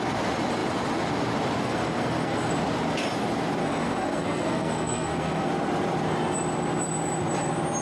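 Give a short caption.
Steady running noise of a moving vehicle.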